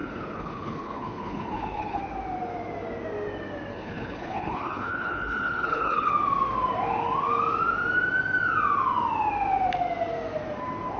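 Emergency-vehicle siren wailing, its pitch rising quickly and falling slowly over and over, with a second wail overlapping it in the middle where it is loudest. It cuts off suddenly with a click near the end.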